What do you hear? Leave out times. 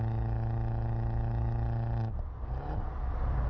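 John Cooper Works Mini engine and exhaust under way, a loud steady engine note held or climbing slowly in pitch over long pulls. The note drops away into a rougher, noisier sound several times between pulls.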